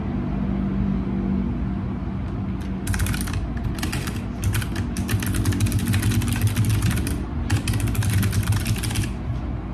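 Fingers typing on a compact low-profile computer keyboard: rapid runs of key clicks with short pauses, starting about three seconds in and stopping about nine seconds in, over a low steady hum.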